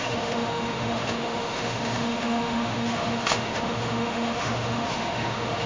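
Steady low electrical hum of indoor ambience, with one sharp knock about three seconds in as a boy climbs onto the metal wire shelving.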